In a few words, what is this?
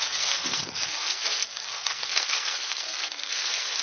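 plastic bag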